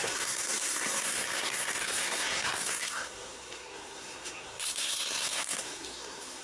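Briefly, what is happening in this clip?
Stick (arc) welding: the electrode arc crackling and spitting in several bursts as a nut is welded onto a steel pipe. There are short strikes early on.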